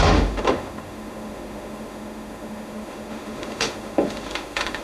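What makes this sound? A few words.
door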